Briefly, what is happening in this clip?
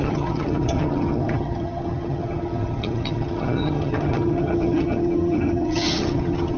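Scania timber truck's engine running steadily.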